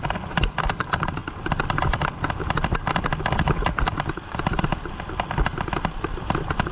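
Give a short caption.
Bicycle riding over a gravel road, heard from a camera mounted on the handlebars: a dense, steady crackle of tyres crunching on loose stones and the bike and mount rattling, over a strong low rumble.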